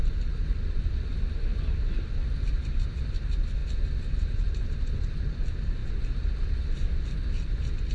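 Steady low rumble aboard a fishing boat at sea, with scattered light clicks of a knife working against a cutting board as a fish is cut open.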